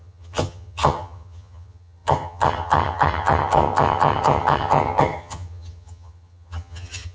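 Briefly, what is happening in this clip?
Big vintage Chinese cleaver chopping red onion on a wooden cutting board.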